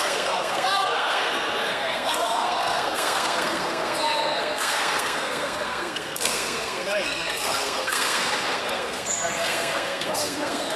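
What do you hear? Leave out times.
Badminton rackets striking shuttlecocks, in irregular sharp hits from several courts at once, over a steady hubbub of voices in a large echoing hall.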